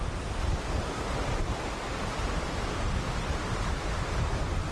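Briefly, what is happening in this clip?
Sea waves breaking offshore and washing up over a pebbly sand beach in a continuous surf, with wind buffeting the microphone as a steady low rumble underneath.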